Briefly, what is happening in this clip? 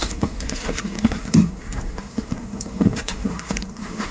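Footsteps in snow, irregular soft steps and knocks.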